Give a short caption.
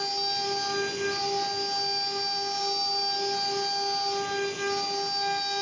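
CNC router spindle running at high speed with a steady whine and overtones while the bit bores lock holes into a wooden door panel.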